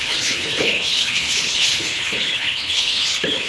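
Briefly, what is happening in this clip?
Many budgerigars chattering at once: a dense, steady mass of overlapping chirps.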